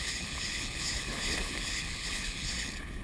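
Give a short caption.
Small outboard-powered boat at sea: a steady low rumble under a wash of wind and water hiss.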